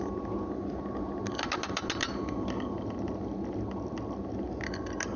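Steady engine and road hum inside a moving car's cabin. About a second in comes a quick run of about seven sharp clicks, with a few more near the end.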